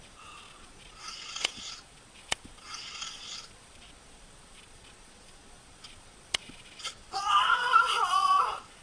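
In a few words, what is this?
man's cry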